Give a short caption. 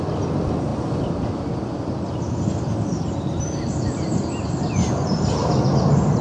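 Steady low outdoor rumble with small birds chirping over it.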